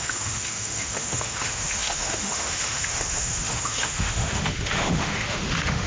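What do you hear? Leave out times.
Kayak moving on a slow river: water sloshing along the hull and small paddle splashes.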